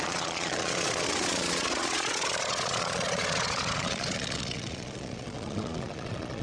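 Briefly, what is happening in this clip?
A 1941 Ryan trainer's five-cylinder Kinner radial engine and propeller running loud and steady close by as it taxis.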